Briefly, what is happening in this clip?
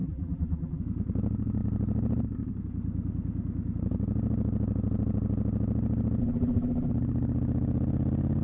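Triumph Scrambler 1200 XC's parallel-twin engine heard from the rider's seat.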